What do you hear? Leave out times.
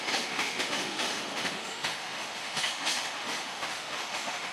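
Freight train running past, its wagons' wheels clattering steadily over the rail joints.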